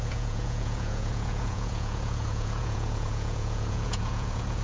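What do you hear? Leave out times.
Cessna 172's piston engine and propeller running steadily at low taxi power, heard from inside the cockpit as a constant low drone.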